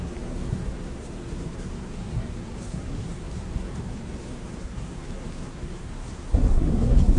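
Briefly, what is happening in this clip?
Steady heavy rain with thunder.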